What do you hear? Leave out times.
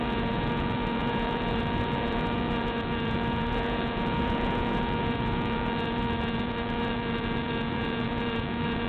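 Motor and propeller of a Beta 1400 radio-controlled model plane running steadily in flight, a constant droning tone with rushing air noise, picked up by a camera mounted on the plane.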